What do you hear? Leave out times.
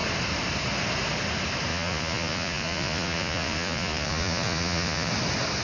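Large waterfall plunging into its pool: a steady, loud rush of falling water.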